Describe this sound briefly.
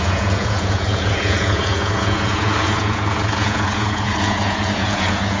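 A light piston helicopter flying close by: steady rotor and engine noise with a rhythmic low beat from the blades.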